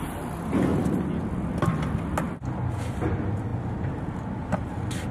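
Wheels rolling on the concrete of a skatepark, a short rumble about half a second in, then a sharp clack of a board or bike hitting the concrete just under one and a half seconds in, the loudest sound, with a few fainter knocks later.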